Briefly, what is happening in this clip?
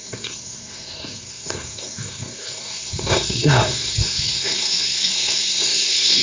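Soft, scattered mouth and finger clicks of hand-eating and chewing.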